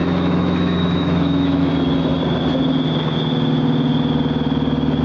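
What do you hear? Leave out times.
Grant tank's Detroit Diesel 8V71T two-stroke V8 turbo diesel running steadily under load as the tank drives off, now with the rag cleared from the turbo intake.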